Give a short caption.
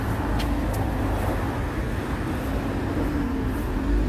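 Road traffic on a busy city street: vehicle engines running and passing in a steady rumble.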